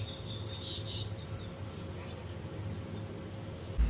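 Small birds chirping: a quick run of short, high, falling chirps in the first second, then a few scattered chirps.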